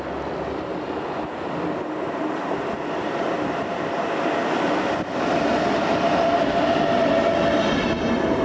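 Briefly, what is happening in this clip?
VR InterCity train, an electric locomotive hauling double-deck coaches, approaching and rolling past on the rails, its rumble growing steadily louder.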